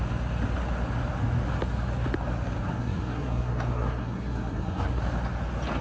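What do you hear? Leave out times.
A catamaran's engine running at a steady low drone under the rush of wind and water, with a few faint clicks.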